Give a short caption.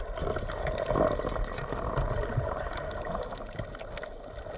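Seawater gurgling and sloshing in the shallows.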